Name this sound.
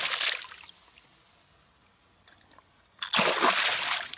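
fish splashing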